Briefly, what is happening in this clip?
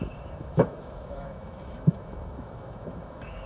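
Baseball bat striking pitched balls in batting practice.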